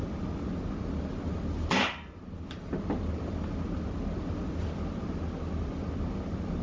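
A single shot from a .22 Gamo Swarm Fusion Gen2 air rifle firing a pellet, a sharp crack about two seconds in, followed by a fainter click under a second later.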